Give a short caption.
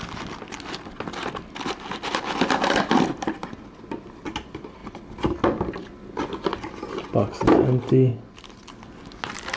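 Plastic wrapping crinkling and tearing as a sealed box of trading cards and its wrapped packs are opened by hand, in irregular bursts with short pauses and a few sharp clicks.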